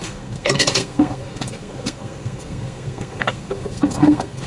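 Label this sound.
frying pan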